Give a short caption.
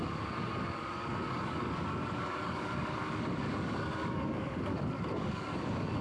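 Sur-Ron X electric dirt bike's motor whining as it rides.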